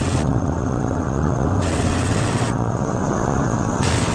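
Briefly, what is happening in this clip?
Caterpillar 330D excavator's diesel engine running steadily as it tears into a building.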